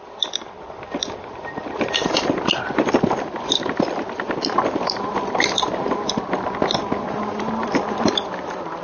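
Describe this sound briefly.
Fat tyres of a RadMini electric bike rolling over rough, bumpy grass.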